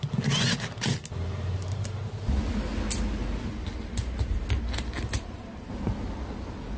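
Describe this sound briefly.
Screwdriver working the screws of an angle grinder's bearing plate.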